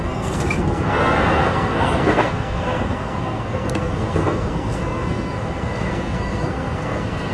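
Electric commuter train running, a steady rumble of wheels on rail heard from inside the front car, with a faint steady whine over it.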